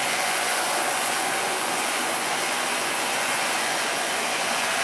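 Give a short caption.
The twin GE90 turbofans of a Boeing 777 freighter at takeoff power, a loud, steady jet rush as it rolls and climbs away.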